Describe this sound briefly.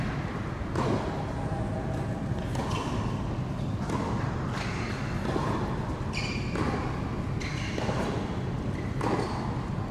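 A tennis ball bouncing on a hard indoor court now and then, about ten separate knocks at uneven intervals, each with a short echo off the hall.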